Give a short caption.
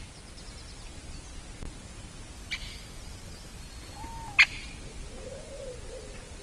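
A woodpecker calling.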